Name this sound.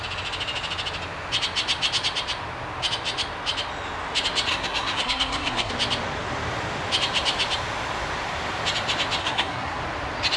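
bird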